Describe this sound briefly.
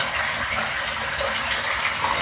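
Bathtub filling from its tap: a steady rush of running water into the tub, from a supply with low water pressure.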